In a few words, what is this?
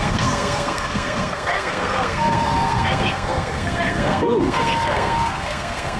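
RC airplane motor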